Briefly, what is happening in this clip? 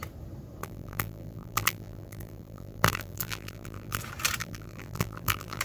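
Irregular small plastic clicks and scrapes as small white wire-to-board connectors are pried and pulled off a projector's circuit board.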